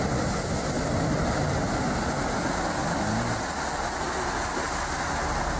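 Toyota FJ Cruiser's engine running hard as the truck plows through a deep mud hole, under a dense, steady rush of mud and water splashing and spraying off it.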